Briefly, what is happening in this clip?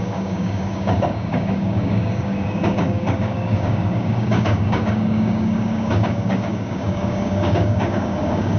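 Cab-less interior running sound of a Hankyu 1000 series EMU, with PMSM traction motors, under way. There is a steady rumble of wheels on rail, with irregular clicks and clatter as the bogies cross rail joints.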